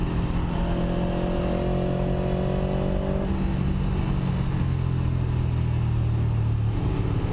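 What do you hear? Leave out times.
Aprilia Tuono V4 1100 RR's V4 engine heard from the saddle while riding.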